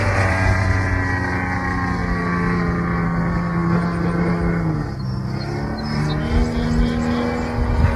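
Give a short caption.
DA-70 twin-cylinder two-stroke gas engine of a 120-inch Turbo Bushmaster RC plane flying overhead, running through a canister muffler.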